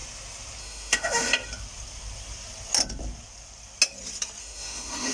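Steel ladle clinking and scraping against a stainless steel pan four times as fried badusha are dropped into warm sugar syrup, over a faint steady hiss.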